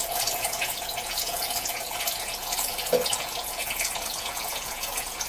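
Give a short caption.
Kitchen sink faucet running steadily, water splashing into the sink while hair is rinsed under it, with a faint tone slowly rising in pitch.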